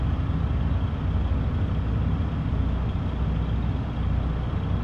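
Low, steady engine rumble, as of an engine idling.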